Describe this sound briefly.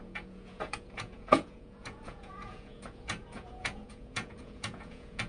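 Irregular light clicks and taps of a graphics card being handled and fitted into a PC case.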